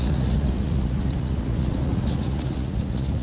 river Oder floodplain, fresh wind in a dead tree
(Sony PCM D50, DPA4060)
7 April, 16:40